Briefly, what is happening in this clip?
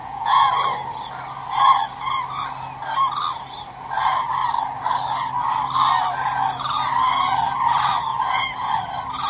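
A large flock of migrating birds calling in flight overhead.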